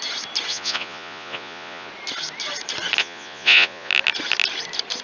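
Small birds chirping outdoors in quick clusters of short, high calls, growing louder and more frequent in the second half.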